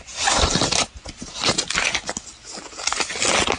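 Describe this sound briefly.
Plastic sample packaging crinkling and rustling in a string of short bursts as a hand rummages through a zippered cosmetic bag and pulls out a foil sheet-mask packet.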